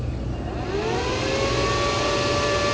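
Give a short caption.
AllPowers R600 portable power station running under the load of a drip coffee maker drawing about 560 watts.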